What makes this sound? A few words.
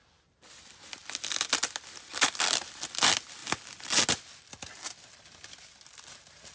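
bubble wrap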